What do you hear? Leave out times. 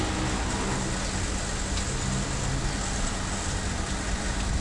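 Steady low rumble with a constant hum underneath.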